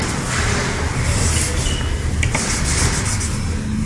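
Chisel-tip marker rubbing across paper in repeated short strokes, filling in a solid black area, with a couple of light ticks.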